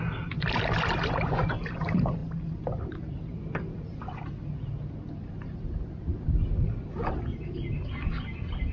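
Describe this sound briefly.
Lake water sloshing and lapping around a swimmer over a steady low hum, with scattered small knocks and splashes.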